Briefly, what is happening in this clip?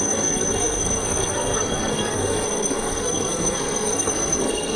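Helicopter hovering low overhead: a loud, steady rotor and turbine noise with a thin high whine, unchanging throughout.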